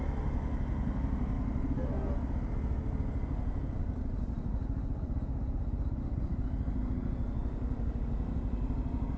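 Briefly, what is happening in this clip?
Bajaj Pulsar N250's single-cylinder engine running at crawling speed in heavy traffic.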